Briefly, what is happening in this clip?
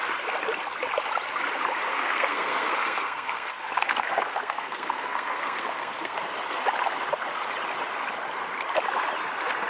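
Small lake waves lapping and splashing against the rocks at the water's edge.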